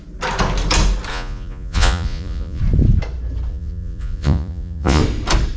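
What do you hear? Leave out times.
Wooden room door being unlatched and opened: a run of sharp clicks and knocks from the lever handle, latch and door.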